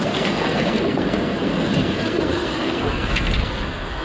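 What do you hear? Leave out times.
Steady rush of river water, with wind buffeting the microphone.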